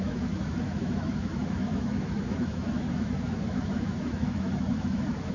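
Steady low rumble of an idling engine, even in level throughout.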